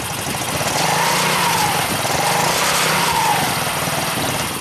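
Small scooter-type engine of a Chinese Grom clone running with its CVT drive open and a freshly fitted belt, being tested to see that the belt rides correctly. It is revved up and back down twice between about one and four seconds in.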